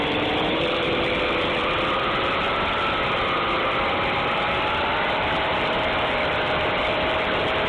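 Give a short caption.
Two-stroke chainsaw engine powering a homemade snowblower, running loud and steady, its speed wavering a little.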